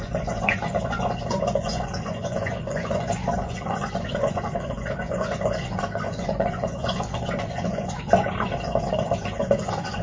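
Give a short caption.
Aquarium filter water trickling and dripping into a fish tank: a steady splashing over a low, even hum. There are small scattered ticks, and one sharp click late on.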